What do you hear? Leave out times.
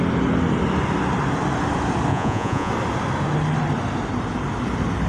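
Road traffic.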